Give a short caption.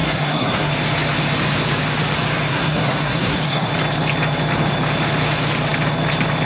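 Farm truck's engine running under load as the truck slips in soft paddock ground, with the steady high-pitched whine of the diff lock, an annoying sound.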